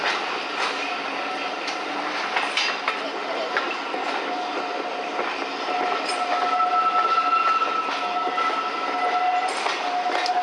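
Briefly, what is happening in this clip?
Passenger coach rolling over jointed track and pointwork, wheels clicking irregularly over the rail joints.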